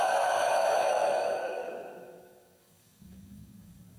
sigh breath ghost slow clean version-5 (215-v2) Han van Bakel
Abraçant (Embrace)
Molt- (Multi-)
Talenti (Talented (persons/beings) )
Riu (Flowing)
Agrupació (Bundling)
Radiant (Glow/Radiate) toGETHER
AMTRAR
ghost, sigh, breathing, van, han, beneden-leeuwen, breath, slow